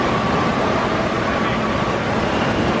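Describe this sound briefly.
Indoor water park ambience: a steady rush of running and splashing water mixed with the faint chatter of swimmers.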